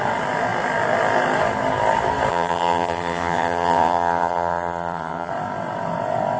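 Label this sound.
drone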